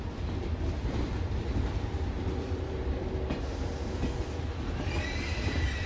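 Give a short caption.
TGV trainset running through the station: a steady loud rumble of wheels on rail.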